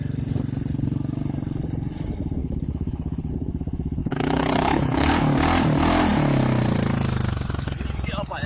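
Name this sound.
ATV engine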